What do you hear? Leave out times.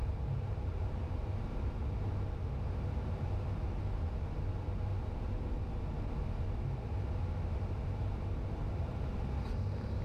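Steady low rumble of engine and road noise inside a car's cabin while driving at highway speed.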